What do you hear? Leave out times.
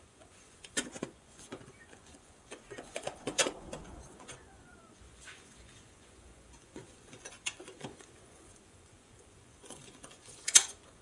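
Steel pliers and a thin screwdriver working at the tabs of a pressed-tin toy car body. Irregular clicks, taps and light scrapes of the tools on thin sheet metal, with a few sharper clicks standing out.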